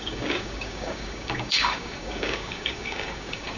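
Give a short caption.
Close-up ASMR chewing of a crunchy whole pickle: a few sharp, wet crunches as it is bitten down.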